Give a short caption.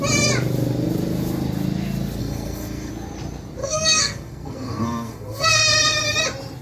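Goats bleating over and over.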